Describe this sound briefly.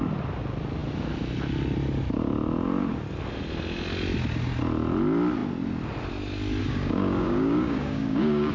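Dirt bike engines running while under way.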